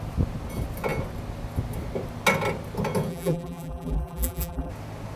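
Greased steel torsion bar being slid by hand into the rear torsion tube of a 1967 Porsche 911, giving a few light metallic clinks and knocks, the strongest about two seconds in.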